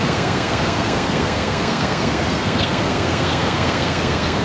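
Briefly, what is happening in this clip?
Steady, even rushing noise of an outdoor nature ambience, with faint, scattered short high bird chirps.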